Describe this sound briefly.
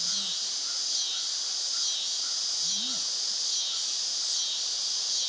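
Insect chorus in riverside woods.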